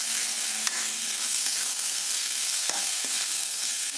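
Shrimp and meatball pieces sizzling in a wok over high heat while a metal spatula stirs and scrapes them, with a couple of sharp clicks of the spatula against the pan about one and three seconds in.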